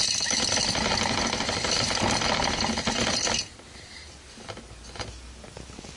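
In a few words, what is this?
hamster wheel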